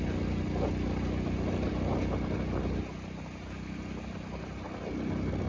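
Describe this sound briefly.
Motorcycle running at road speed with wind rushing over the microphone, a steady low rumble that swells and eases.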